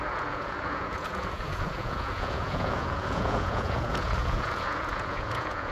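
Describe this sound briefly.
Steady city street noise.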